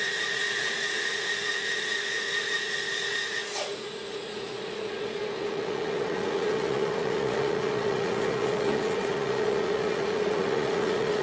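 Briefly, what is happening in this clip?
Rikon bandsaw running with its dust collector, the blade cutting through a log section to square its face, with a steady high whine over the motor hum.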